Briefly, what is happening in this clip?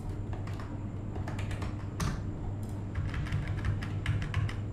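Computer keyboard keys tapped in quick, irregular runs, the presses that nudge and match the paint source frame by frame, over a low steady hum.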